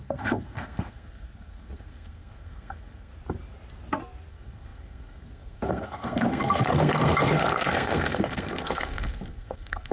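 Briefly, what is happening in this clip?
A heavy cleaver chopping onion on a thick wooden board.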